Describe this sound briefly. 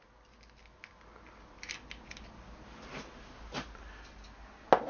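Small metal parts clicking and clinking as a slide hammer puller and the pulled-off ignition chopper rotor are handled.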